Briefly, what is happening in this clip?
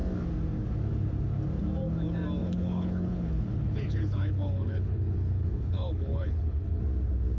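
Polaris General side-by-side's engine running under way on a dirt road. Its speed holds steady.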